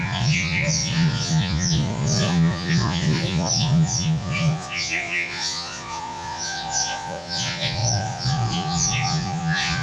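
Small birds chirping busily in short, rapid, high twitters, over a faint low hum that drops out about halfway through and comes back a few seconds later.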